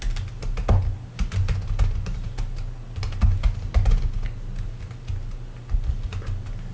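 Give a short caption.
Typing on a computer keyboard: irregular runs of key clicks as an address is typed into a form, over a low steady hum.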